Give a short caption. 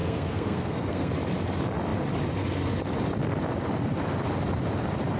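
Wind rushing over the microphone over the steady noise of a moving vehicle.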